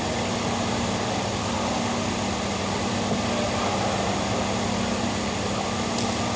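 Steady mechanical hum with a background hiss, with one faint knock about three seconds in.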